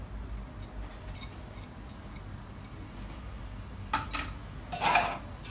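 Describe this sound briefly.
A few light knocks and clatters.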